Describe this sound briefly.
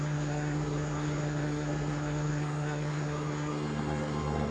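Diesel semi-truck engine cruising at highway speed, a loud, steady low drone mixed with tyre and road noise.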